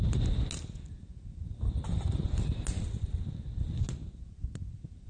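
Wood fire in a Bushbox XL hobo stove, giving scattered sharp cracks and pops every second or so. A dull low bump comes just before half a second in.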